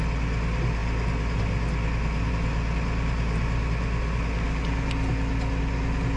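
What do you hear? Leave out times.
Case IH Puma 155 tractor's six-cylinder diesel engine running at a steady speed, heard from inside the cab as the tractor drives slowly along.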